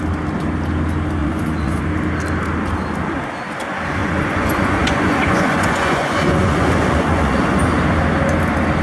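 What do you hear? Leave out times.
Steady road traffic noise with a low engine hum.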